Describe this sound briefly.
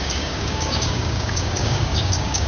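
Outdoor ambience: many short, high bird chirps over a steady, high-pitched insect drone, with a faint low rumble underneath.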